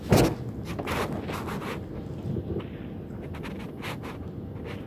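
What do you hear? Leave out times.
Handling noise from a recording phone.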